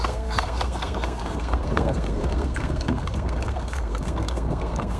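Running footsteps on dry grass and a dirt path: a quick, even run of footfalls over a steady low rumble.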